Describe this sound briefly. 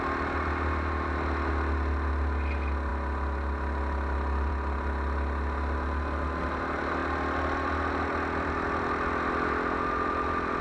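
Go-kart engine running under way, heard from the kart itself.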